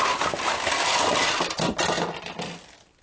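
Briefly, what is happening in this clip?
A plastic carrier bag rustling as it is emptied while a load of plastic Trackmaster toy train track pieces tumbles out, clattering onto each other in a heap.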